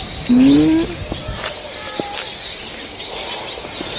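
Small birds chirping, many short high chirps running on in the background. About half a second in, a brief voice-like sound rises in pitch and is the loudest thing here.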